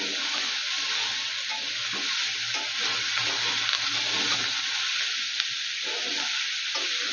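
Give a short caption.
Ivy gourd greens, potatoes and aubergine frying in oil in a metal kadai, with no water added: a steady sizzle while a metal spatula stirs and scrapes through them.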